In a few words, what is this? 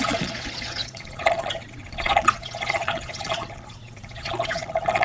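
flowing water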